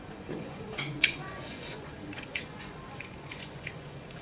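Close-miked eating sounds: a string of sharp wet mouth clicks and lip smacks while chewing and biting saucy food, the loudest smack a little over a second in.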